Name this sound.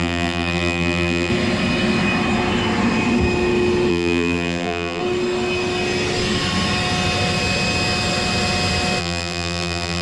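vacuum cleaner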